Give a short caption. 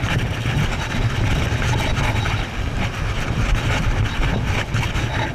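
A conventional fishing reel being cranked steadily against a hooked stingray, with irregular small clicks from the reel. Wind rumbles on the microphone and surf washes on the beach under it.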